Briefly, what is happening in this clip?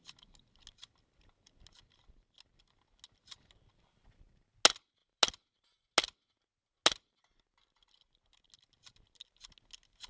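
Shotgun fired from the shooter's own position, about a dozen sharp shots at uneven intervals, including a fast string of four. Quieter clicking and rattling of gun handling fills the gaps between shots.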